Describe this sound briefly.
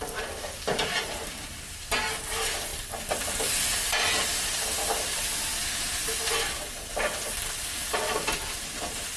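Bread cubes frying into croutons in a frying pan: a steady sizzle under irregular scrapes and clacks of a utensil stirring them against the pan.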